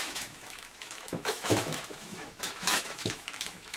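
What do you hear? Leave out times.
Groceries being packed by hand into a cardboard box: irregular knocks and thuds of items set against the cardboard, with packages rustling and crinkling.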